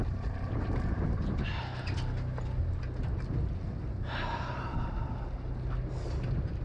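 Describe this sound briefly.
A boat's engine running with a steady low hum, under wind buffeting the microphone, with a few short knocks along the way.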